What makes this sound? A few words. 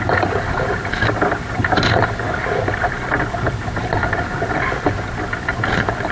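water splashing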